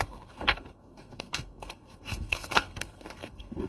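Tarot cards being handled and shuffled: an irregular run of sharp card snaps and short slides.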